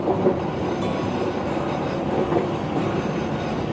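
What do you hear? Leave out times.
Passenger train running along the track: a steady rumble and rush of running noise with a scattering of sharp clicks from the wheels over the rails.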